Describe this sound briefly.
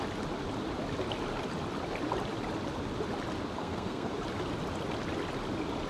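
Mountain river running steadily.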